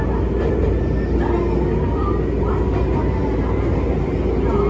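Running noise inside a Nagano Electric Railway 8500 series electric train car under way: a steady low rumble from the wheels and running gear with a constant hum. Short, faint higher tones come and go over it.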